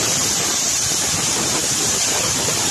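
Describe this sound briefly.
Steam locomotives 70000 Britannia and 46100 Royal Scot standing with steam escaping in a loud, steady hiss. There is no exhaust beat, so the engines are not working.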